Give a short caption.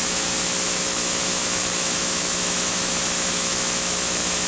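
Steady electrical mains hum, several buzzing tones held perfectly even, under a constant hiss, with no sound from the field. It is the noise of the recording's audio chain while the commentary is silent.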